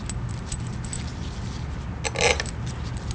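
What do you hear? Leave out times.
Steel socket head cap screws clinking against a metal carriage plate as they are set into their holes and turned in by hand.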